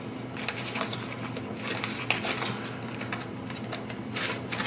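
Opened MRE cracker pouch crinkling and rustling in the hands as it is worked to get the crackers out, with scattered small crackles that come thicker near the end.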